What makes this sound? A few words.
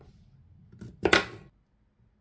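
fork scraping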